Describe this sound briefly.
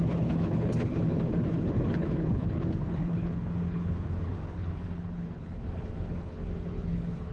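Diesel engines of road-paving machines, a pneumatic-tyred roller and a skid-steer loader, running.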